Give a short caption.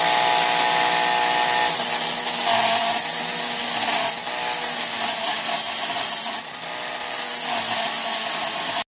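Handheld rotary tool with a small cutoff disc spinning at high speed and cutting into an aluminium housing cover: a steady high whine with a hissing grind.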